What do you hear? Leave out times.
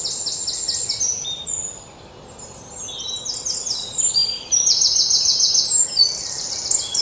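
Forest ambience with several birds singing: high chirps and fast trills that come and go, over a faint steady background noise.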